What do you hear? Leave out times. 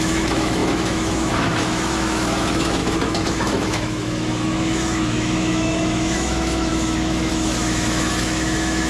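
CAT 304 mini excavator running a Blue Diamond hydraulic brush cutter, a steady whine over the diesel engine as the head mulches brush and wood.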